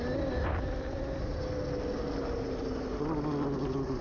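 72-volt electric pit bike's motor whining at a steady pitch that drifts slowly lower, over heavy wind rumble on the microphone while riding.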